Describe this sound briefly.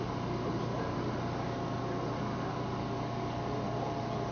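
Engines of several outboard racing hydroplanes running at speed across the water, heard from afar as a steady, even whine.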